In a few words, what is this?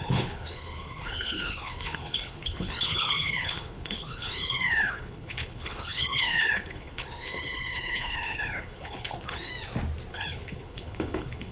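kitten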